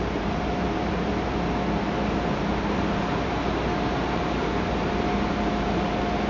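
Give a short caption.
Stationary ICE-T electric train idling at a platform: a steady hum and whir from its onboard auxiliaries, with a faint whine that drops in and out.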